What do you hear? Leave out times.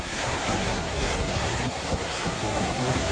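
Typhoon wind and heavy driving rain, loud and steady, with the gusts buffeting the microphone.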